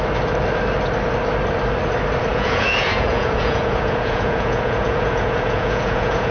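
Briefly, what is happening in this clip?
Double-stack intermodal freight train rolling past: steady rumble of wheels on rail with a steady hum, and several short, louder bursts of clanking or squealing from the passing cars.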